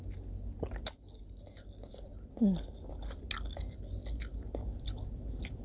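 A person chewing a mouthful of soup meatballs, with small clicks of a metal spoon and fork against the bowl. About two and a half seconds in there is a short falling hum.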